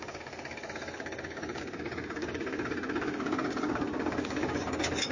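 Powertrac 439 tractor's diesel engine idling steadily with an even knocking beat. A few sharp clicks come near the end.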